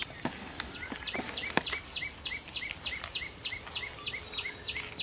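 A bird calling in a quick, even series of short high notes, about five a second, starting about a second in, over outdoor background noise. A few light clicks come in the first two seconds.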